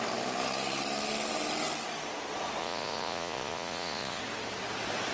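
Steady road traffic noise, with a motor vehicle's engine running close by.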